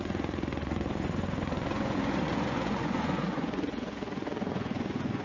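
V-22 Osprey tiltrotor flying in helicopter mode, its two proprotors making a rapid, steady chop over the drone of its engines.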